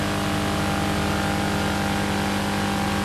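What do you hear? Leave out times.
Steady electrical hum with several fixed tones, over even hiss.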